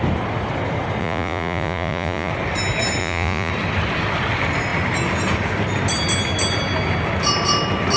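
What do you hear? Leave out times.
Steady running noise of model trains on an exhibition layout.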